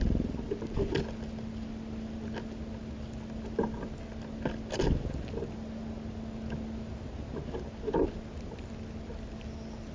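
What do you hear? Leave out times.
Scattered sharp taps and thumps of a tufted titmouse hopping and pecking among the seeds on a small wooden feeder floor, with a steady low hum underneath.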